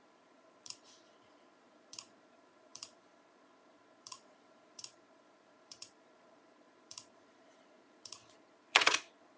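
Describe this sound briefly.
Computer keyboard typing.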